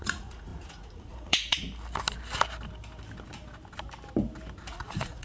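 Irregular sharp clicks and taps from an English mastiff puppy's claws on a hard floor and a dog-training clicker, with a sharp pair of clicks just under one and a half seconds in and a short low thump about four seconds in.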